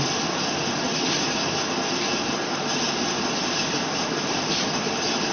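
Steady, even background hiss of room noise, with a brief click about four and a half seconds in.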